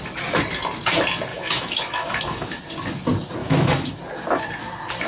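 Kitchen clatter of things being handled and set down: a string of irregular knocks and clinks, with one louder thump nearly three and a half seconds in.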